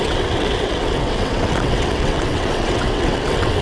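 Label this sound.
e-bike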